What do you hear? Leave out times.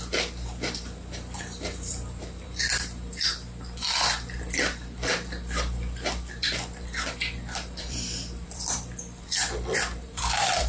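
Two people biting into and chewing crisp fresh fruit pieces close to the microphone: faint crunches and mouth clicks at irregular intervals.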